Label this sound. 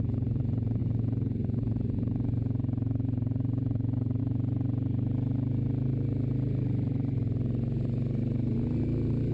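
ATV engine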